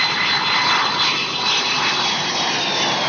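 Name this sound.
airplane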